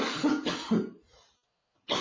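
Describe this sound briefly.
A man coughing.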